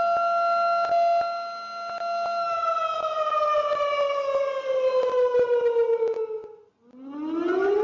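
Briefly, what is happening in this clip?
Civil defense warning siren wailing at a steady pitch.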